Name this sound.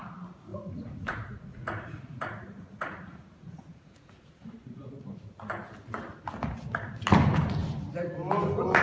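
table tennis ball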